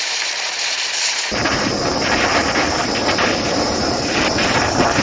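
Hand-held propane torch burning with a steady hiss as its flame heats a brass radiator seam for soldering. The lower part of the sound comes in about a second in.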